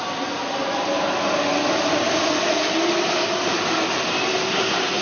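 Seven-car Keihan electric commuter train running past along the platform: steady wheel-on-rail rumble with a traction-motor whine whose tones slowly glide in pitch.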